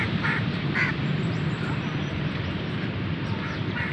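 Three short duck quacks within about the first second, over steady low background noise.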